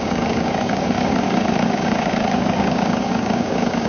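Sewing machine running steadily at speed, stitching a seam along the edge of buckram-stiffened blouse fabric.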